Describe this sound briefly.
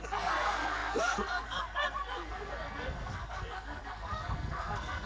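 A group of men laughing together.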